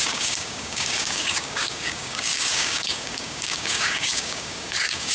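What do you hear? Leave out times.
Paper pages of a handmade journal being turned and handled: soft, scattered rustles and light taps.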